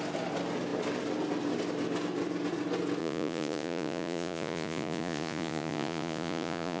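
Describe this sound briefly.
NASCAR Toyota stock car's V8 engine idling steadily, its note holding an even pitch with only small wavers.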